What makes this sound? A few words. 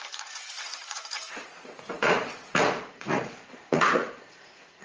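metal tools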